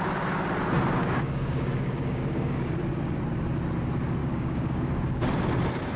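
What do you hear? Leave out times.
Hot-rod V8 engines running at cruising speed alongside the camera car, over road and wind noise. First comes a red 1930s coupe with an exposed V8.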